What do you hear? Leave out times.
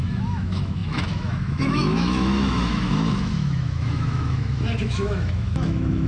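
Side-by-side UTV engines idling close by.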